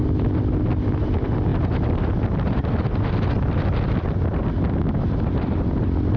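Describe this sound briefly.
KTM motorcycle engine running at road speed, with heavy wind noise on the microphone.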